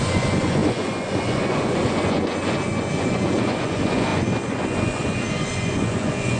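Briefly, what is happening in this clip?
Boeing 767-300ER's twin turbofan jet engines at takeoff thrust during the takeoff roll: a steady roar with a high whine over it.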